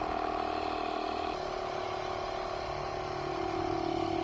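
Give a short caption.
Small portable 12 V tyre-inflator compressor running steadily as it pumps up a flat car tyre.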